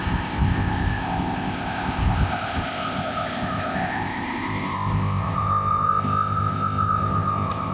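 An emergency-vehicle siren wailing slowly over a steady background hum. Its pitch falls for about four seconds, rises again over the next three, then starts to fall once more.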